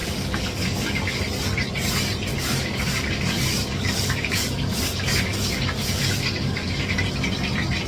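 Hot oil sizzling and crackling steadily in a frying pan, with a steady low hum underneath.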